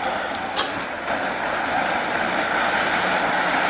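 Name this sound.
truck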